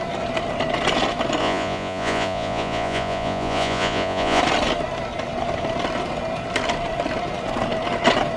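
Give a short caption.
Electric hand mixer running steadily on its lowest speed with a constant hum, its beaters churning crumbly cookie dough in a glass bowl. A few brief ticks come from the beaters knocking against the bowl.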